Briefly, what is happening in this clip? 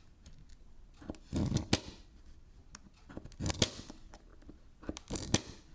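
Glass cutter scoring sheets of pink glass.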